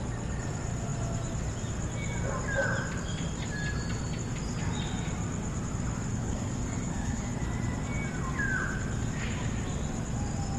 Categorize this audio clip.
Soundscapes > Urban